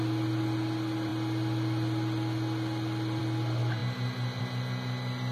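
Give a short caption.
3D printer running as its stepper motors drive a UV LED exposure head over the film.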